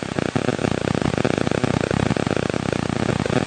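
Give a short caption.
A vehicle engine running steadily, its level wavering.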